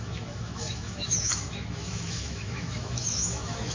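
A short, high-pitched animal chirp, repeated at an even spacing of about two seconds: once about one and a half seconds in, and again near the end. Faint clicks and a steady low rumble run underneath.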